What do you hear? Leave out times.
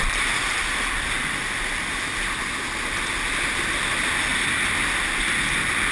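Water skiing heard from a helmet-mounted camera: a steady rush of wind and spray as the skier is towed at speed.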